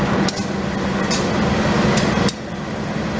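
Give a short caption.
Union Pacific GE AC44CW diesel-electric locomotives running as they approach and pull alongside: a steady low engine rumble that grows louder, with many sharp clicks and clanks throughout.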